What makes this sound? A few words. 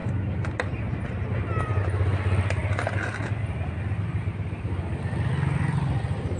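cat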